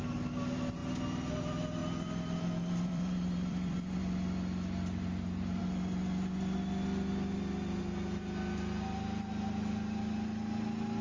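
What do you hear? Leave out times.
Race car engine heard from inside the cabin while lapping.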